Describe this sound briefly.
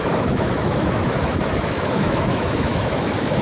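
Waterfall plunging into its pool: a steady rush of falling water.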